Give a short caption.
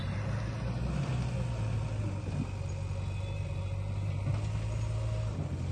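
Backhoe loader's diesel engine running steadily under load.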